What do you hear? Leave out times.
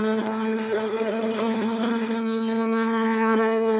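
Hyundai i20 WRC rally car's 1.6-litre turbocharged four-cylinder engine running hard on the circuit, its pitch and loudness swelling as the car comes near and falling away as it moves off. Its pitch drops suddenly at each gear change, several times.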